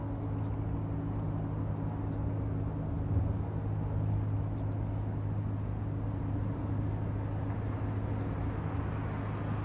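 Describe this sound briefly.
Steady low drone of a passing limestone carrier's diesel engine, a hum of several constant low tones over a rushing background.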